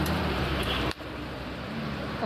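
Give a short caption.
A vehicle engine idling.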